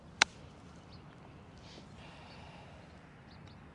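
A single crisp click of a golf club striking a Titleist ball on a chip shot, about half a second in.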